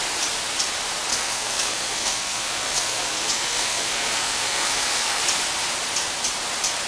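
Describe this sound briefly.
Steady airy hiss with scattered light crackling ticks, from cooling fans blowing into plastic garbage bags as they inflate and deflate.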